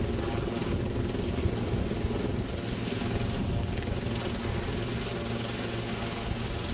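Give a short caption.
Sikorsky S-76 twin-turbine helicopter coming in to land: a loud, steady rotor beat with a high turbine whine.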